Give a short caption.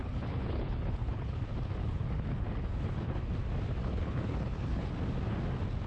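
Loud, steady rushing noise of wind buffeting the microphone.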